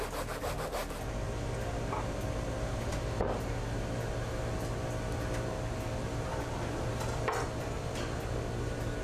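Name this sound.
knife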